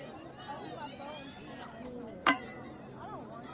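Several people talking in the background, with one sharp click or knock about two seconds in, the loudest sound.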